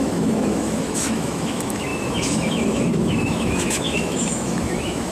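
Outdoor background noise, a steady low rumble, with a small bird chirping in short, broken phrases from about two to four and a half seconds in.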